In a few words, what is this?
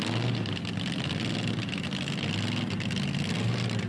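car engine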